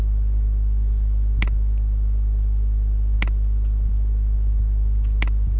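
Three single computer mouse clicks, sharp and short, roughly two seconds apart, over a steady low electrical hum.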